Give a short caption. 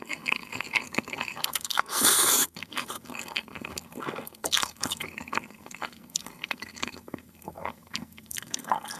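Close-miked eating sounds: wet clicks and smacks of chopsticks working saucy spaghetti in spicy cream tteokbokki sauce.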